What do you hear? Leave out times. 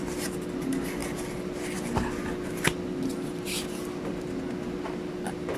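Corrugated cardboard pieces being handled and flexed by hand: quiet, scattered scrapes, rustles and light taps, with a few sharper clicks, over a steady low hum.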